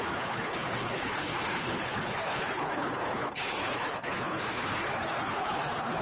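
Steady, loud ice-rink noise during a hockey game, with two sharp cracks of play about a second apart near the middle.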